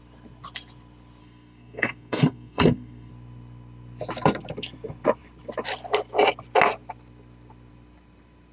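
Clicks and light rattles of hands handling a plastic spool of pretinned solid bus wire and pulling wire from it on a workbench. The sounds come in short separate knocks, loudest about six and a half seconds in.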